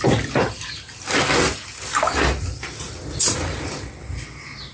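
A few faint, separate clicks and taps of a steel spoon and utensils against a metal pressure cooker, with short quiet gaps between them; the sharpest click comes about three and a half seconds in.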